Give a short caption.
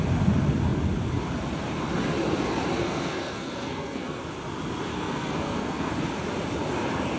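Blue Angels F/A-18 Super Hornet jets taxiing past, their twin turbofan engines running with a steady rush and a thin high whine. The noise swells and fades several times as the jets roll by one after another.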